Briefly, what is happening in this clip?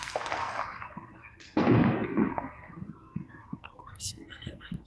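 Fireworks going off.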